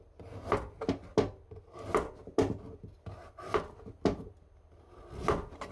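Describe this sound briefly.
Kitchen knife cutting a raw carrot into large chunks on a cutting board.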